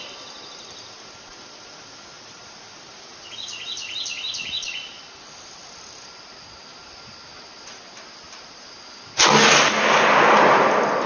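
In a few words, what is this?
rifle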